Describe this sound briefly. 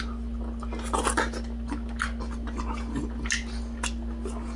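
A person chewing and crunching mouthfuls of seonji gukbap (ox-blood soup) and kimchi close to the microphone, with scattered sharp clicks of a metal spoon and chopsticks against a stainless-steel bowl.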